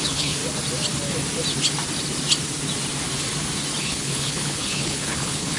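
Barn swallows calling: a scatter of short, sharp high chirps in the first half, with a few lower calls near the end, over a steady low hum.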